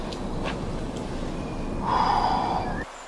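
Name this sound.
climber, birds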